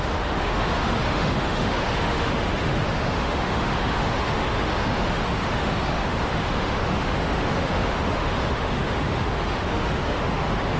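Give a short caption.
Steady road and wind noise of a car driving, an even rush heaviest in the low end, with no change in level.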